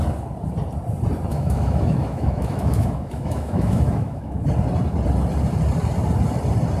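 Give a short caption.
Travel noise from a moving road vehicle: a steady, loud low rumble with wind buffeting the microphone, rising and falling unevenly throughout.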